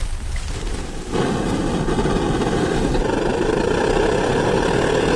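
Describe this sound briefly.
Liquid-fuel backpacking stove fed from a pressurised fuel bottle: a low flutter from the yellow priming flame.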